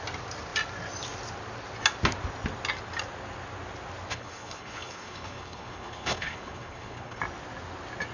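Scattered light clicks and taps of the F4A42 transmission's aluminium valve-body castings knocking against each other and the separator plate as the upper valve body is handled and set onto the lower one, over a steady low hum.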